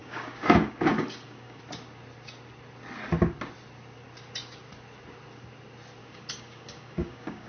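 A plastic container knocking on a wooden floor as a pet noses its head inside it: a cluster of knocks about a second in, another about three and a half seconds in and one near the end, with small light clicks between.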